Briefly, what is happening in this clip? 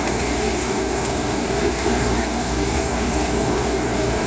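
Steady trickling and bubbling of aquarium water from the tank's filtration, over a constant low hum.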